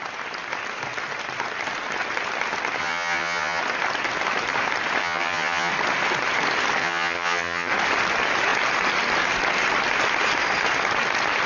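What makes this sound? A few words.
applause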